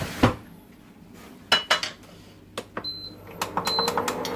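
Cookware and utensils clinking and knocking as cooking gets under way: a few separate clicks, then a quicker run of clinks in the last second or so, with several short high beeps among them.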